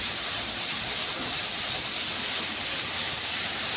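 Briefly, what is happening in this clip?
Escorts Hydra 10 pick-and-carry crane's diesel engine running steadily under load as the crane lifts a bundle of stone slabs, an even mechanical noise with a strong hiss.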